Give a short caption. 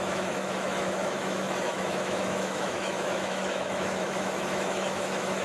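Truck-mounted borewell drilling rig running steadily while drilling, its compressed air blowing muddy water out of the borehole: a loud, continuous machine noise with a steady low hum.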